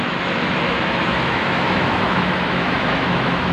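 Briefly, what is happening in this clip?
Motorway traffic passing at speed: a steady rush of tyre and engine noise from cars, buses and lorries.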